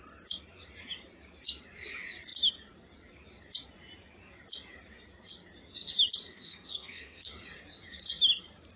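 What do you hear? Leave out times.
Zitting cisticola calling.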